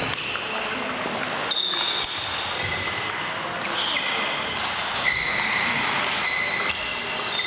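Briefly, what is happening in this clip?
Table tennis balls bouncing on tables and struck by bats across a busy hall of several tables: many short, high pings overlapping at irregular intervals, with echo in the large room.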